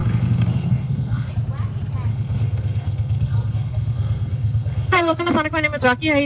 Sound effects > Human sounds and actions
SONIC DRIVE IN
sonic intercom welcome.
drivein, intercom